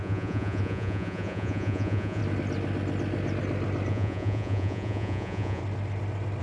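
A truck engine running steadily with a low, even hum, picking up a little at the start and then holding steady.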